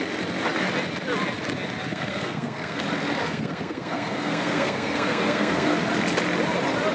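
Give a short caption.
Busy city street ambience: people talking nearby over steady road traffic.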